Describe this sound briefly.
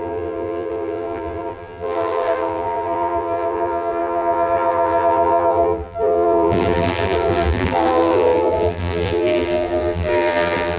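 Amtrak Genesis P42DC diesel locomotives sounding their multi-note horn in two long blasts.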